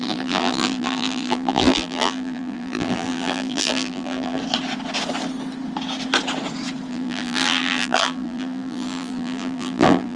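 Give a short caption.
A parcel being unwrapped by hand: plastic wrapping and tape ripping and crinkling, a cardboard box being handled and opened, and paper wrapping rustling.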